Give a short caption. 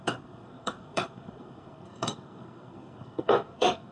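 Irregular light metallic clicks and clinks of small tools and metal parts being handled on a workbench, about a dozen over the stretch, the sharpest near the three-quarter mark. No machine is running.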